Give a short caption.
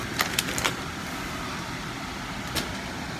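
Handling noise: scattered clicks and rustles of plastic bait bags being moved near the phone, over a steady low rumble.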